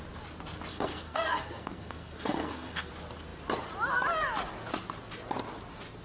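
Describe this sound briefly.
A tennis rally on a clay court.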